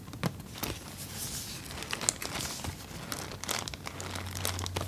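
Fingernails tapping and scratching on a cardboard Tampax box, with crinkly rustles as it is handled: a scatter of sharp clicks throughout.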